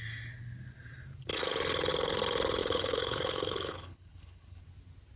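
A person's voice making one long, low, creaky throaty sound, like a burp or a drawn-out groan. It starts about one and a half seconds in and lasts about two and a half seconds.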